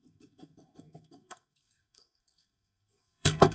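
Ballpoint pen drawing a diagonal line on an orange cotton square along a clear acrylic ruler: faint, quick scratching strokes for about two seconds. Near the end comes a brief, loud clatter of clicks and knocks as the ruler is lifted away and set down.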